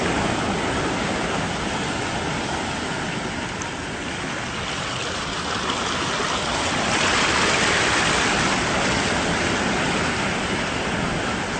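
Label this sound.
ocean surf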